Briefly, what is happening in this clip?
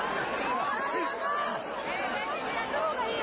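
Crowd chatter: many people talking at once, a steady babble of overlapping voices with no single speaker standing out.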